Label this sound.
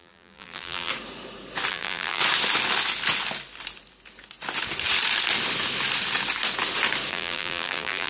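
packaging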